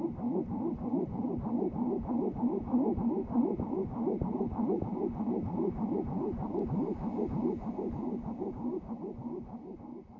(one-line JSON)
{"title": "wind wave UNO city, Vienna", "date": "2011-08-07 16:45:00", "description": "elastic wind wave recorded with a contact mic. thanks Milos!", "latitude": "48.23", "longitude": "16.41", "altitude": "174", "timezone": "Europe/Vienna"}